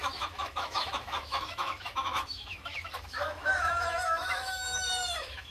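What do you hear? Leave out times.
A flock of young Modern Game Bantam hens (pullets) clucking, many short quick clucks overlapping.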